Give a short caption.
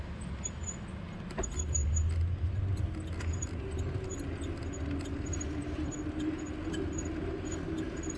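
Riding noise from a bike on the road: a steady low rumble and drone with light, regular ticking.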